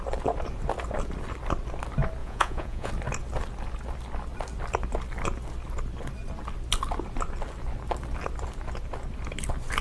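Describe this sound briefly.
A person chewing and crunching mouthfuls of napa cabbage kimchi, with many short, irregular crunches.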